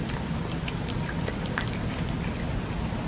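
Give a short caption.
Cat chewing and crunching dry kibble from a bowl: small, irregular crunches and clicks.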